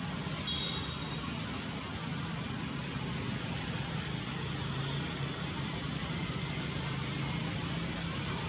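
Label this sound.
background noise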